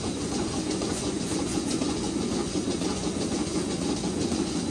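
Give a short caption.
Rotary milking parlour running: a steady mechanical rumble and clatter as the platform turns, with the milking equipment working.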